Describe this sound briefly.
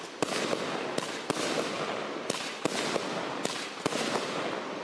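Multi-shot firework cake firing shot after shot.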